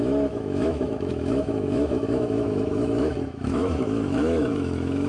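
A small engine revving, its pitch rising and falling in several blips between steadier stretches, then fading out at the end.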